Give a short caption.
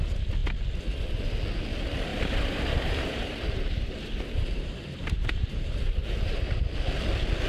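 Farm tractor engine running.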